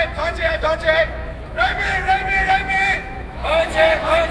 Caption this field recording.
Protest, Sony PCM D50 + Soundman OKM II